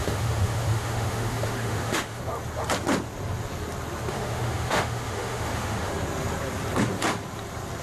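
Large bonfire of burning joss paper under a wooden royal boat: a steady rush of fire broken by six sharp cracks. There is one about two seconds in, a close pair about three seconds in, a loud one about five seconds in, and another close pair about seven seconds in.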